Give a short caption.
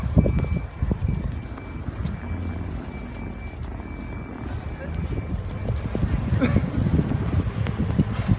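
Blizzard wind buffeting the microphone in rough, rumbling gusts that rise and fall.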